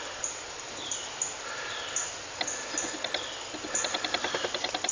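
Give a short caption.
Outdoor ambience: insects chirping in short high-pitched pulses, with a few falling bird whistles.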